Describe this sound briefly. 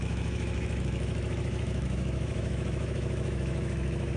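Ducati Panigale V4's 90-degree V4 engine idling steadily through an FM Project aftermarket exhaust.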